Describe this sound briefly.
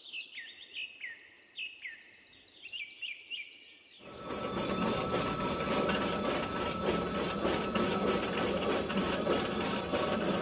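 Birds chirping and singing for most of the stretch.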